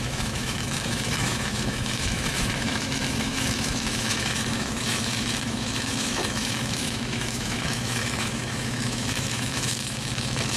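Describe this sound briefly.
Small fire of wood and foil-lined beverage cartons burning in a metal fire pit.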